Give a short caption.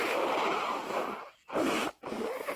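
A person with a head cold sneezing and blowing their nose hard and wetly, with several long noisy blows and short sharp bursts between them, separated by quiet pauses.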